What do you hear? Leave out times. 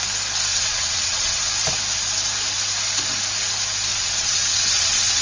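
Chicken skin and green peppers sizzling steadily as they stir-fry in a frying pan. A few short knocks from stirring against the pan.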